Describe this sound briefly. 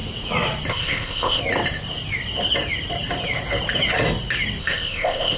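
A steady, high-pitched chorus of night insects with many short falling chirps, over scattered metal clicks and knocks from hands and tools working on a motorcycle's rear sprocket and chain.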